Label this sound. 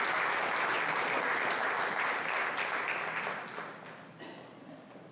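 applause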